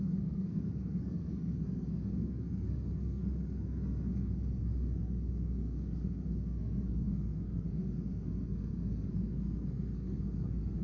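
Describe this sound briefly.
Steady low cabin rumble of an Embraer ERJ-190 airliner climbing out, its GE CF34-10E turbofan engines and airflow heard from inside the cabin at a window seat by the wing.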